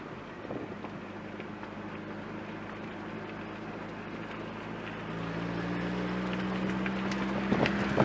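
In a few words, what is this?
car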